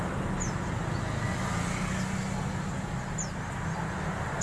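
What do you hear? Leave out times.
A caged white-eye (pleci) giving short, high chirps.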